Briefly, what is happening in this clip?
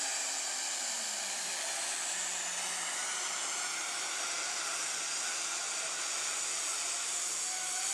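Farm stock diesel tractor pulling a weight-transfer sled at full throttle.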